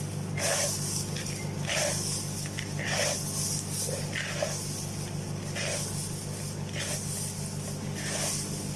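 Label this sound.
dry leaves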